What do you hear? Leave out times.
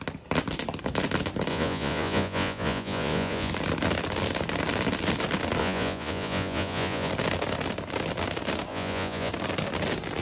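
Ground firework fountain spraying sparks.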